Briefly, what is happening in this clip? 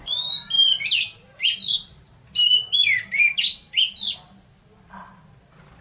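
Orange-headed thrush singing loudly in quick runs of short whistled notes.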